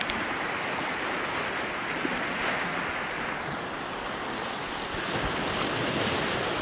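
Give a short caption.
Steady surf washing on a beach, with wind buffeting the microphone in low rumbles. A brief low thump stands out late on.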